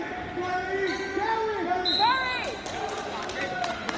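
Several voices shouting and calling out in long, rising and falling calls in an echoing school gym, with a short steady high tone about two seconds in.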